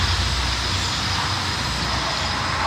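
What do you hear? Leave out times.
Steady outdoor night ambience: an even wash of low background noise with a constant high-pitched insect chorus above it.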